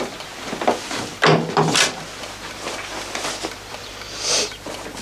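Painted wooden wardrobe being opened and rummaged: a sharp creaking clunk as the door swings open, then wooden knocks and clunks, the loudest two about one and a half seconds in, and a short hiss near the end.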